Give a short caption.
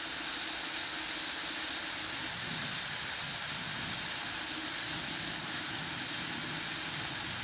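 Oxy-acetylene welding torch flame hissing steadily as it melts a small gap in thin steel sheet metal.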